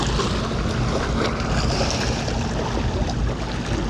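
Wind buffeting the microphone as a steady low rumble and hiss, with small waves washing against the shoreline rocks.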